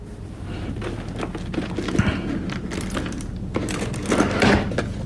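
Thin clear plastic shrink-wrap crinkling and crackling as it is pulled off a cardboard box, in irregular rustles with one sharp crackle a little past the middle.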